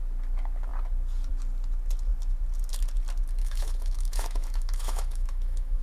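Foil wrapper of a Bowman baseball card pack crinkling as it is torn open by hand, the crackle thickest from about three to five seconds in, over a steady low electrical hum.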